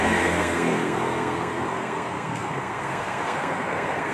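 Steady mechanical running noise, with a low hum in the first second or so.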